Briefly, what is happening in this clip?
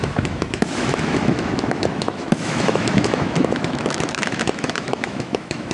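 Fireworks display: a rapid run of aerial shell bursts and crackling.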